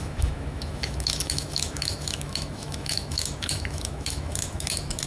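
Gum chewed close to the microphone: a quick, irregular run of sharp wet clicks and smacks, getting busier about a second in.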